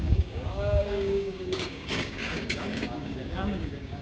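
An indistinct voice with no clear words, over low rumbling from wind or handling on a phone microphone in the first half-second.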